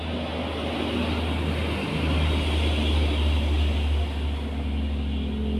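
Steady low engine rumble, growing louder over the first two or three seconds.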